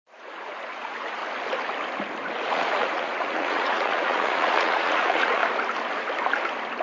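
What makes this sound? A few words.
water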